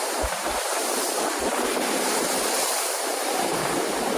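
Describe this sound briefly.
Heavy, hurricane-driven surf breaking and washing over a seawall: a steady rushing hiss of churning water.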